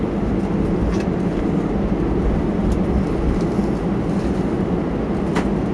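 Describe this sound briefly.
Steady cabin noise of an Airbus A320 taxiing: the engines at low idle thrust and the low rumble of the airframe rolling on the taxiway, with a couple of faint clicks.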